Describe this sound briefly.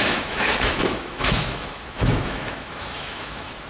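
Scattered short knocks and scuffing noises in a large empty hall.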